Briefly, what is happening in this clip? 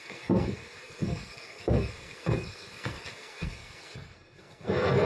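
A string of separate thumps and knocks as cardboard boxes and packing are handled and moved about on a wooden floor.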